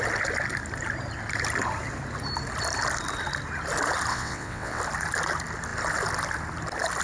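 Riverbank ambience: wind over choppy, rippling river water lapping at a rocky shore, under a steady low rumble, with a few soft splashes or knocks.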